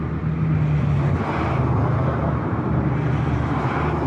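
Vehicle engine idling steadily, with two swells of passing-car noise rising and fading over it.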